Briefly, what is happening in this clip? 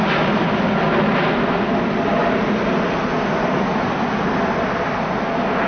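Jet engine noise from a Finnair Airbus A350 climbing out overhead after takeoff, its Rolls-Royce Trent XWB turbofans at climb power.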